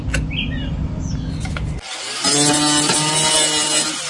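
Angle grinder with an abrasive disc starts about halfway in and grinds the rusty sheet steel of a truck cab corner, taking it down to find sound metal. Near the end it is let off and winds down with a falling whine.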